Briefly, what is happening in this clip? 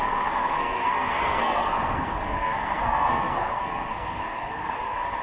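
Wind rushing over a GoPro Hero 3's microphone, mixed with tyre and road noise from a bicycle riding along a paved road.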